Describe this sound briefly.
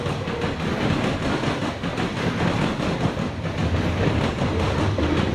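Norfolk Southern coal cars rolling past close by: a steady, loud rumble of steel wheels on rail, with rapid clicking and clatter from the wheels and trucks.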